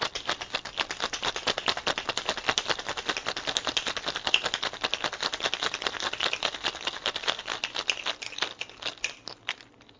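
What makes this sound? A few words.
cocktail shaker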